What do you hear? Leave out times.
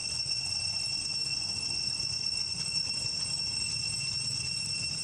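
Cicadas droning steadily on one high pitch, over a low steady rumble.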